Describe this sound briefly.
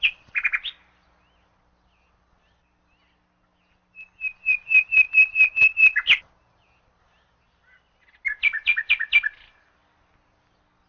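A small bird chirping in three bursts of quick, repeated high chirps.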